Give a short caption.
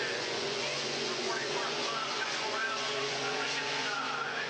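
Pro Stock dirt late model race cars running at race speed on a dirt oval, their V8 engines rising and falling in pitch as they lift for the turns and get back on the throttle.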